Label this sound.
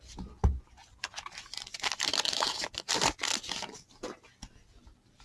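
card pack wrapper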